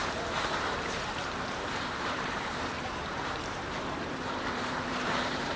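Steady outdoor wind noise on the microphone with a watery rush, and a faint low steady hum from about two seconds in that fades out near the end.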